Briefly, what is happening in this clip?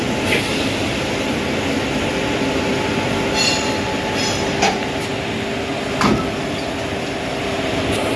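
WAP4 electric locomotive running with a steady hum and rumble as it closes up to the coach at low speed.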